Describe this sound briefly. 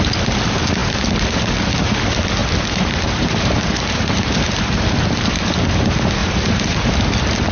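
Steady rain falling, mixed with a wood fire crackling with scattered small pops.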